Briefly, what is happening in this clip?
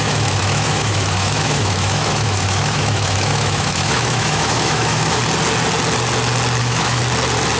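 Grave Digger monster truck's supercharged V8 engine running at a low, lumpy idle as the truck creeps along.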